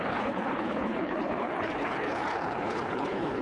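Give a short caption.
Mitsubishi F-2 fighter's single afterburning turbofan jet engine roaring overhead during a display flight, with a sweeping, phasing rush as the jet passes and turns.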